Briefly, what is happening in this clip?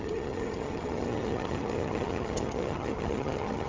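Electric go-kart's big DC motor whining under a steady rumble as the kart drives.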